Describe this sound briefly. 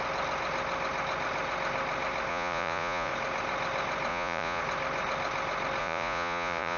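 John Deere tractor's diesel engine idling steadily, with a constant hum.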